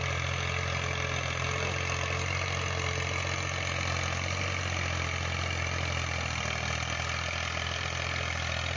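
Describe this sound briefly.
Farm tractor's diesel engine running steadily as it pulls a tiller through the soil.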